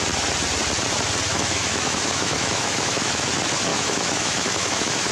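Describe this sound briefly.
Heavy rain pouring down in a loud, steady hiss.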